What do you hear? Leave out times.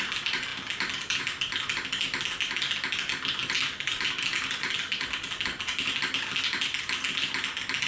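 Continuous fast typing on a DN Works SBL mechanical keyboard with an aluminum plate, lubed Nixie switches and GMK keycaps: a dense stream of key clacks.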